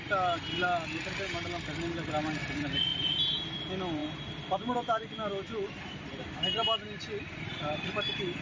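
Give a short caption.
A man talking over steady road-traffic noise on a busy street, with vehicle engines running throughout.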